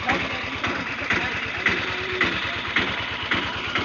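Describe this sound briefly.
Auto-rickshaw engine idling with a steady, even beat, with voices talking over it.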